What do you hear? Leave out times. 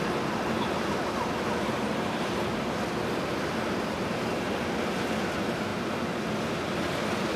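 Industrial exhaust fan running.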